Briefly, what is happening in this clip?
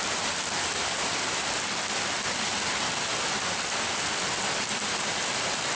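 Steady rain falling, with many individual drops ticking close by.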